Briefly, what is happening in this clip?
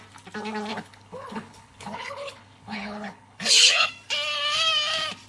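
Asian small-clawed otter squealing over and over, each call a wavering, quavering cry, in runs with short gaps between them.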